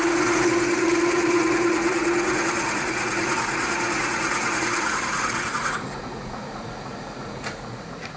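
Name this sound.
milling machine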